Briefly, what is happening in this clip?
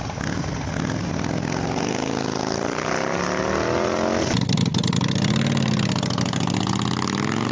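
Loud motorcycle exhausts in a series of short cuts. First a Big Dog K9 chopper pulls away.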